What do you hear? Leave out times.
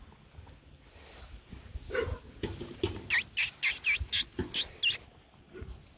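Poodle puppies yipping during play.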